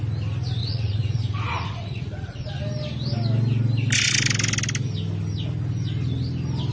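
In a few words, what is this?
songbird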